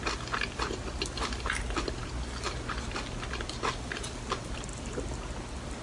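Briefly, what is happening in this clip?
Close-up eating sounds of a kimchi pancake being bitten and chewed, with many short clicks and a few sharper ones scattered through.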